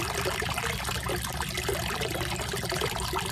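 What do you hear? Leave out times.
Water bubbling and trickling steadily at a submerged pond pump's fountain outlet, where it breaks the surface.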